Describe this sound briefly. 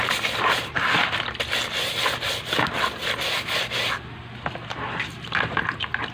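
Stiff scrub brush scrubbing the shell of a spiny lobster: quick, rasping back-and-forth strokes, with a few short pauses.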